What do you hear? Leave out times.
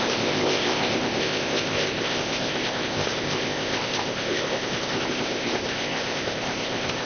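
Waterfall and river rapids rushing steadily.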